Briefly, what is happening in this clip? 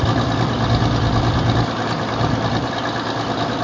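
Shallow river water splashing and sloshing in three spells as legs wade through it, over a steady low engine hum.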